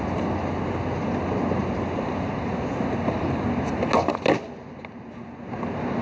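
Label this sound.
skateboard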